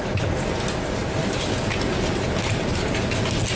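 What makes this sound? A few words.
puppy claws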